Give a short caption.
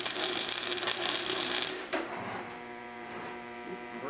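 Wire-feed welder arc crackling in two bursts.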